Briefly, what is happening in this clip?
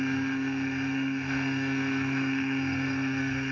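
Radio-controlled airplane's motor and propeller running steadily at high throttle, heard from a camera on board.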